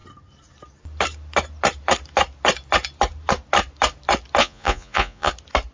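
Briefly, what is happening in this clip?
Sharp chopping strikes into a piece of paulownia wood while roughing out a spoon blank. A few single blows come first.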